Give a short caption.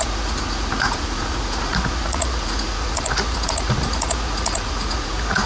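Computer keyboard keys clicking irregularly, single presses, pairs and short runs, as editing shortcuts are typed.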